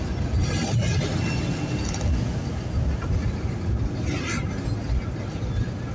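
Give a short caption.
Steady low road and engine rumble heard from inside a moving vehicle, with uneven buffeting in the bass.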